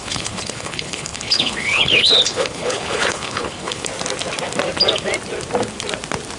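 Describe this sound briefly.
Close handling of a slingshot as its flat rubber bands are fitted and tied onto the frame: scattered small clicks and rustles.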